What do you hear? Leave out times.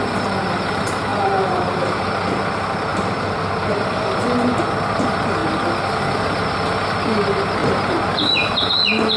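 Tsugaru Railway 'Hashire Melos' diesel railcar standing at the platform with its engine idling, a steady running noise.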